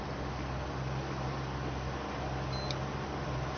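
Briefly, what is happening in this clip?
A 5 m boat's engine running steadily at low harbour speed, a low even hum over a wash of water and wind noise.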